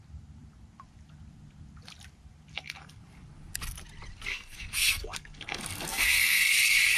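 Hooked fish thrashing and splashing at the water's surface, then a steady buzzing whir from the fishing reel for about a second and a half, cutting off suddenly near the end.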